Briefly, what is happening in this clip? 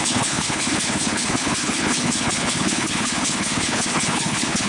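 Small single-cylinder petrol engine running steadily, belt-driving the spinning wire drum of a homemade rice thresher.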